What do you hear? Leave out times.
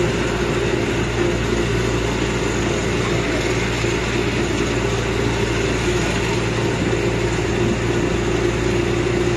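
Land train's engine running steadily, a constant low drone with road noise and no changes in pace.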